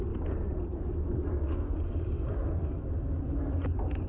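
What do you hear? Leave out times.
Wind buffeting the microphone, with tyre and riding noise from a knobby-tyred cyclocross bike rolling over wet gravel and onto mud, and occasional clicks and knocks from the bike over bumps.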